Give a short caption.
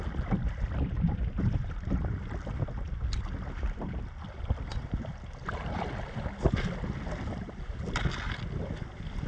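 Wind buffeting the microphone, with the splashes and drips of double-bladed kayak paddles dipping into the water, stroke after stroke.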